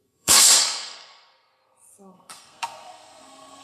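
An air rifle fired once: a single sharp report about half a second in that rings away over about a second. Two light clicks follow a couple of seconds later.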